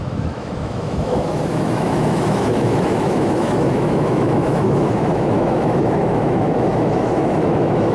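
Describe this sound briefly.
Keihan 8000 series limited express train running through the station at speed without stopping.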